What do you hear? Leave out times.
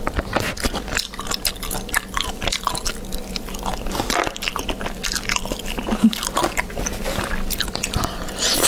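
A person eating: biting and chewing food, with many sharp, irregular crunches.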